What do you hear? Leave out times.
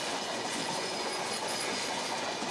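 Broad-gauge passenger coaches rolling past at speed: a steady rush of wheel-on-rail noise with clickety-clack over the rail joints.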